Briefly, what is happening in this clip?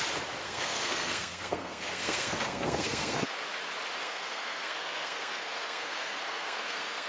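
Sea water rushing past a sailboat's bow, with wind buffeting the microphone.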